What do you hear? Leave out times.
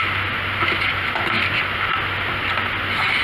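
Metal needle-nose pliers clicking and scraping inside the plastic fuel tank of a Stihl 290 chainsaw while fishing for the fuel filter: irregular small taps and scrapes.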